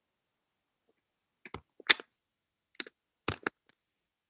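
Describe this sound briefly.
Irregular clicks and taps of keys being pressed on a keyboard, a few at a time with pauses between.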